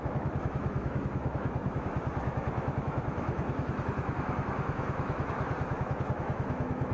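A motor running steadily with a rapid, even throb of about ten beats a second.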